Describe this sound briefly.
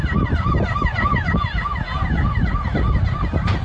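Several emergency vehicle sirens sounding at once.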